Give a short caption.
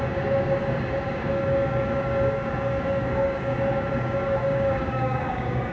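Boeing 767-300 airliner taxiing in with only one of its two jet engines running, a steady whine over a constant rumble.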